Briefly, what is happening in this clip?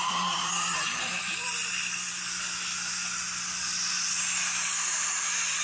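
Dental suction hissing steadily as it draws blood and saliva from the mouth at fresh tooth-extraction sites, over a steady low hum.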